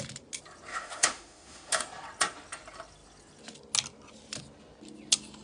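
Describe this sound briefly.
Tech Deck fingerboard clacking on a desk as it is flicked through tricks: irregular sharp plastic taps and clicks of the deck and wheels landing, some in quick clusters.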